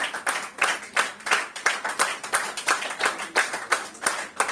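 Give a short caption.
Concert audience applauding, clapping together in a steady, even rhythm.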